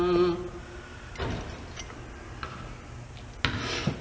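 Marzocchi 48 mm motorcycle fork tubes being worked apart to free the oil seal: metal sliding and scraping, with a clunk about three and a half seconds in and a lighter knock near the end. A short hummed note comes at the very start.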